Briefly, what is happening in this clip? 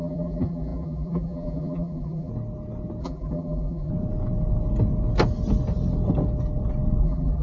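Dacia Duster on the move, heard from inside the cabin.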